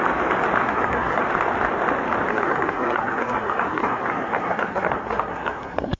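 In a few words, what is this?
applause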